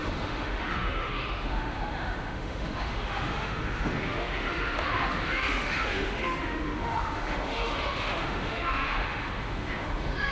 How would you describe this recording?
nachmittagsbetrieb, kinder auf tretfahrzeugen, elternrufe, soundmap: topographic field recordings and social ambiences